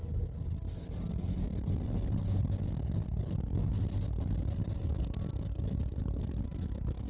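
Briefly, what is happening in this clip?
Camper van driving, heard from inside the cab: a steady low engine and road rumble.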